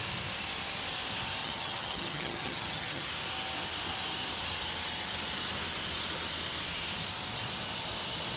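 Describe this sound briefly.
Pressure washer spray rinsing a car's engine bay: a steady, unbroken hiss of high-pressure water striking the engine components.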